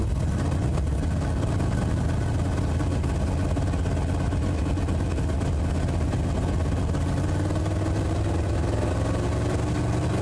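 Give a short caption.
Dirt-track race car engine heard from inside the cockpit. It rumbles low at slow speed.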